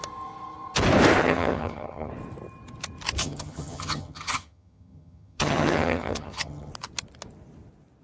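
Bolt-action rifle fire: a loud shot about a second in, then scattered sharp cracks, a brief lull near the middle, and another loud shot followed by more cracks.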